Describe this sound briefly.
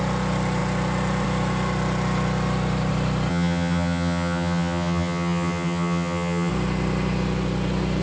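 Honda single-cylinder small gasoline engine powering a soft wash pump, running steadily at a constant speed.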